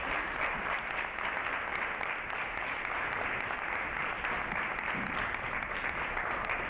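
A roomful of people applauding, with dense, rapid clapping that breaks out all at once.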